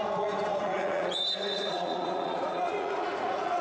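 A referee's whistle blown once about a second in, a sharp start then a held high tone, signalling the start of the bout, over men's voices calling out in the hall.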